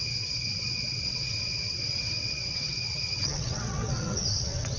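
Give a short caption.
Steady high-pitched insect drone, several pitches held at once over a low rumble of outdoor noise.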